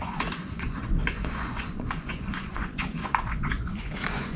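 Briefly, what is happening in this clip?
Close-miked eating sounds of a person eating rice and curry with his hand: irregular wet chewing and mouth clicks.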